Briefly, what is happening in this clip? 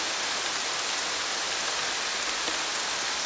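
Gentle summer rain falling on leaves, a steady hiss with scattered drop ticks. A few short, high bird chirps come now and then.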